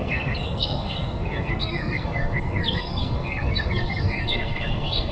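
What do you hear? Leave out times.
Small birds chirping and chattering in quick, repeated short notes, over steady low background noise.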